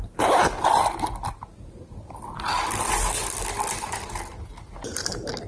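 Small silver tube beads poured from a plastic bag onto a tray of slime and beads: a crackling, rattling pour lasting a couple of seconds, starting about two and a half seconds in. It follows brief clicks and rustles about half a second in.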